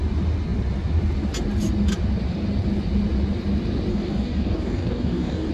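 Truck engine and road noise running steadily, heard from inside the cab while driving, with three quick clicks about one and a half seconds in.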